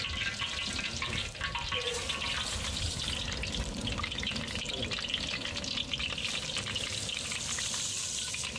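Hot coconut oil in a large kadai sizzling with dense crackling as mustard seeds, fennel and cumin fry in it for tempering; chana dal is poured in near the end.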